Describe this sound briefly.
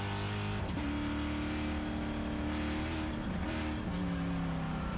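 LS3 V8 engine of a Mazda Miata race car, heard from inside the cabin at full throttle on track. The revs climb and fall repeatedly as it accelerates, shifts and slows for corners.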